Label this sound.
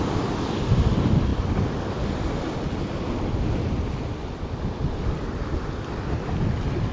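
ocean surf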